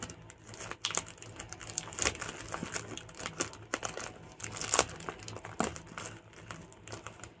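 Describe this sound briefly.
Plastic courier mailer bag crinkling and tearing in irregular bursts as it is picked and cut open by hand.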